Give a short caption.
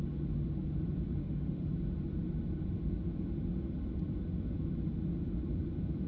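Cabin noise inside a Boeing 737-700 taxiing on the runway: a steady, loud low rumble from its CFM56-7 jet engines at low thrust and from the airframe rolling, with no build-up of power.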